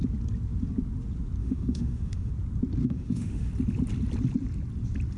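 Steady low rumble of wind and water noise on the microphone aboard a fishing kayak, with a few light knocks as a bass is netted.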